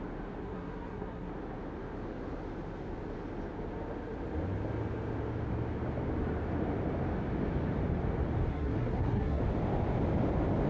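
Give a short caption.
Lincoln Mark VIII's 4.6-litre V8, heard from outside on the hood: a steady low rumble with the car stopped.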